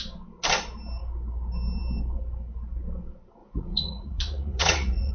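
Two firings of a Pluto valve water-drop rig, about four seconds apart. Each begins with a short high beep, followed by two sharp clicks about half a second apart from the valve's solenoid and the camera shutter, the second click louder. Faint high tones follow each second click.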